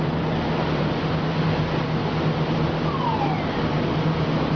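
VIGAN NIV pneumatic grain conveyor running steadily while grain pours from its spout into a truck trailer: a constant rushing noise over a low hum. A brief falling whistle sounds about three seconds in.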